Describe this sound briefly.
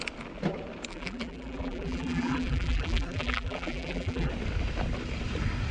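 Mountain bike riding a rocky singletrack trail: tyres crunching over stones, with frequent rattles and knocks from the bike over bumps and a steady rumble of wind on the microphone.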